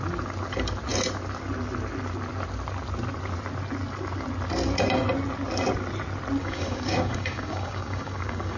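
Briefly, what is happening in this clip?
Food cooking on the stove, bubbling and sizzling steadily.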